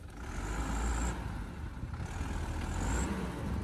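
Mitsubishi Fuso Colt Diesel truck's turbo-intercooled diesel engine labouring at heavy throttle, surging twice with a high whine over the engine note. The throttle is hard enough to pour black smoke as it drags the truck across rough, rutted ground.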